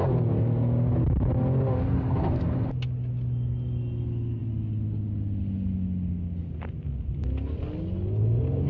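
Car engine pulling hard, then a sudden lift-off about a third of the way in, its pitch falling steadily for several seconds as it slows. It revs up again near the end, heard from inside a car's cabin.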